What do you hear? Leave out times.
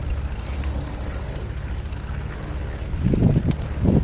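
Miles Magister's de Havilland Gipsy Major four-cylinder engine and propeller droning steadily overhead as the light trainer flies a display pass.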